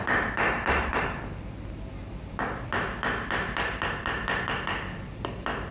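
A brass door lock cylinder is knocked repeatedly against a wooden block while a hairpin in its keyway holds turning pressure. Sharp, ringing knocks come about three to four a second: a handful, a short pause, then a dozen more. This is the jarring meant to free the pin tumblers so that the cylinder's cam can turn without its key.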